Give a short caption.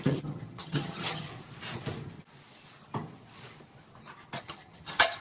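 Old hay bedding being raked out and a shovel scraping across the stable's concrete floor.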